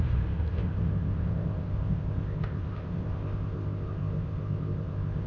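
Steady low rumble of a vehicle's engine and road noise, heard from inside the cabin while driving.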